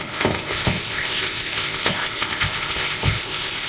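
Shredded chicken and bamboo shoots sizzling in hot oil in a frying pan, stir-fried with a wooden spatula that scrapes and knocks against the pan several times over the steady sizzle.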